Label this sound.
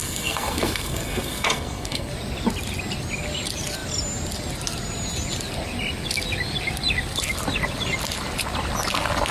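simmering pot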